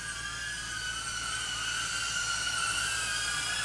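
DJI Avata FPV drone's ducted propellers whining in flight: a high steady whine that wavers slightly in pitch and grows gradually louder as the drone comes in close.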